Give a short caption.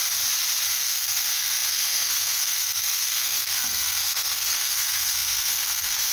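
Chopped tomatoes frying with a steady sizzle in an oiled pan as they are stirred with a wooden spatula.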